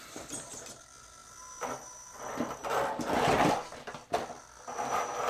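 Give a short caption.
Electric RC crawler truck's motor and gears whining as it crawls slowly over split firewood logs, with its tyres scraping and knocking on the bark.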